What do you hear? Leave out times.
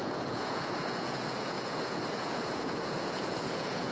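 Sea surf surging and breaking against a rocky shore.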